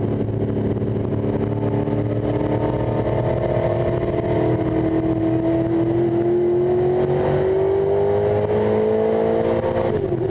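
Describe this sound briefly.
1973 Ford XA Falcon coupe race car's engine, heard from inside the cabin, pulling hard on track.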